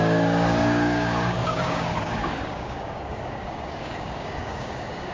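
Car burnout: the engine running at high revs, its note falling slightly and dropping away about two seconds in, leaving a hiss of spinning, skidding tyres that fades and holds at a lower level.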